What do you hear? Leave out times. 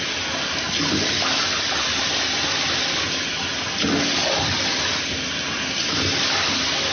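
Bathroom sink tap running steadily while water is splashed onto the face to rinse off shaving lather, with small splashes and knocks now and then.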